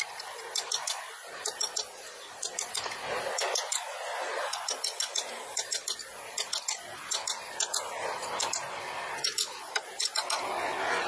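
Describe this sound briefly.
Light metallic tapping and clinking in quick bursts of sharp ticks, steel parts knocked against each other at a bench vise, with stretches of scraping metal in between.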